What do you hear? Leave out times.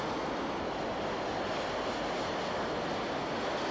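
Uncontrolled blowout of gas and oil jetting from a wellhead: a steady, loud rushing hiss with no let-up.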